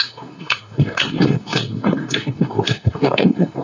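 Close-miked chewing and lip smacking of a person eating pork and rice by hand: an irregular run of quick smacks and clicks.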